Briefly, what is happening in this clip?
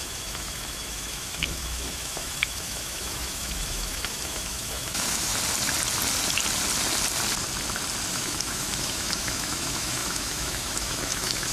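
Corn-starch-coated potato cheese sticks shallow-frying in oil in a pan: a steady sizzling hiss with scattered crackles and pops.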